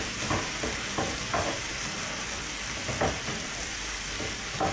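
Vegetables sizzling as they stir-fry in a pan, with a spatula stirring them and scraping or knocking against the pan about five times.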